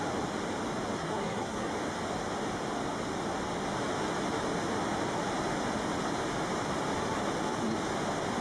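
Steady roar of the Iguazú Falls at the Devil's Throat heard from within the spray, with the churning of rough whitewater, unbroken and loud throughout.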